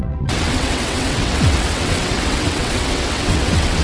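Heavy rain falling on a pond surface and the surrounding leaves: a steady, even hiss. It resumes about half a second in after a brief dip.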